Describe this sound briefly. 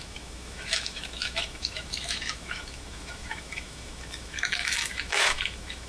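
Plastic bubble mailer crinkling and crackling as it is slit further open, in scattered short crackles.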